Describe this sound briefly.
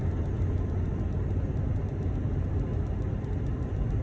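Steady low rumble of a semi-truck's engine and road noise, heard from inside the cab while driving.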